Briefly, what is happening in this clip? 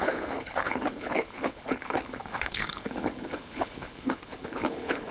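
Close-miked chewing and crunching of spicy squid and cubed radish kimchi, with many sharp crisp crunches and wet mouth clicks.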